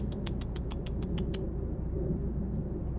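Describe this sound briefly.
Quick tongue clicks made to call a squirrel.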